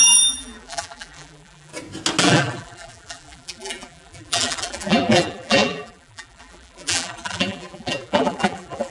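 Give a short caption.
The air filter housing on a VAZ 2106 being unfastened by hand: irregular metal clicks, scrapes and rattles from the lid and its nuts.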